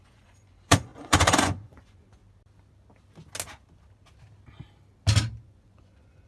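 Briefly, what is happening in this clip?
Paper towel rustling and rubbing as it wipes the steel body of a dividing head. Later a handful of loud, sharp clacks and rustles.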